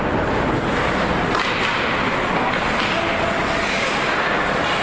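Ice hockey rink ambience: skate blades scraping and carving on the ice, with a few sharp knocks about one and a half and three seconds in.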